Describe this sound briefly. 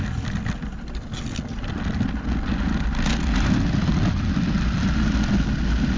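RC monster truck driving fast over concrete, heard from a camera mounted on the truck: a loud rumble of tyres and chassis vibration with a faint motor whine rising and falling.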